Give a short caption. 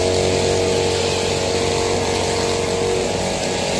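Honda 190cc four-stroke engine of a walk-behind lawn mower running steadily while it cuts grass, mixed with the engine of a backpack brush cutter working close by.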